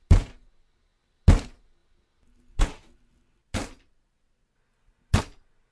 Banging a table
In the style of a Phoenix Wright/Ace Attorney character.
hard, banging, smacking, bang, loud, aggressive, hitting, hit, smack, whack, wood, table